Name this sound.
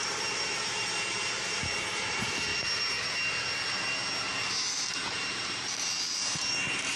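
leaf blower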